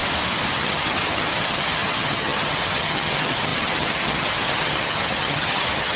FengHuang Waterfall, Fenglin Township - Waterfall
Waterfall
Zoom H2n MS+XY +Sptial Audio
Hualien County, Taiwan, 14 December 2016, 12:31